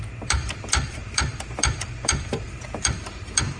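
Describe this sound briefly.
Truck alternator being worked loose and wrestled out of its mount in the engine bay.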